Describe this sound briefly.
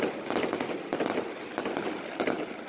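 Fireworks going off in a continuous rapid barrage of bangs and crackles.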